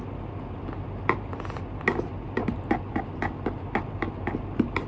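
Chopsticks clicking and tapping against a plastic takeout container while picking up food, a dozen or so light irregular clicks starting about a second in, over a low steady room hum.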